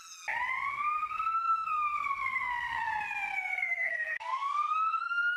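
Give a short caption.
Fire truck wail siren in slow rise-and-fall cycles.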